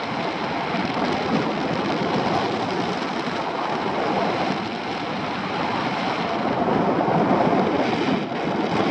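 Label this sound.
wind noise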